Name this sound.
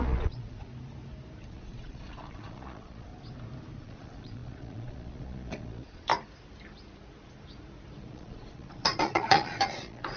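mug and spoon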